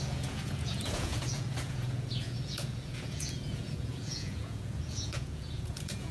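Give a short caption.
Wood fire under a cooking pot, giving a few sharp crackles and pops, with small birds chirping in the background over a steady low hum.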